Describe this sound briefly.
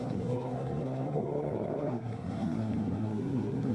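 Ferrari Enzo's V12, straight-through with a Larini decat and Tubi exhaust, idling loudly and steadily.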